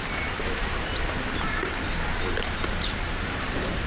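Outdoor ambience: a steady low background rumble with scattered short, high chirps and a couple of faint clicks, the sharpest just before the middle.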